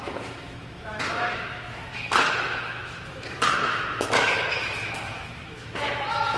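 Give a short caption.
Pickleball paddles striking the hard plastic ball and the ball bouncing on neighbouring courts.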